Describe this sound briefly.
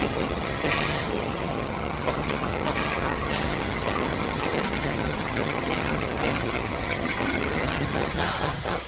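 Two small steam tank locomotives, F 13 and D 140, pulling away with a passenger train.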